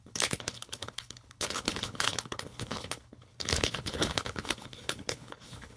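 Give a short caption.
Product packaging being torn open and crinkled by hand.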